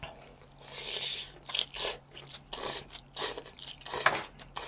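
Close-miked eating of spicy stir-fried webfoot octopus with bean sprouts: slurping the food in from chopsticks and crunchy chewing, in a string of short bursts, the sharpest a little after four seconds in.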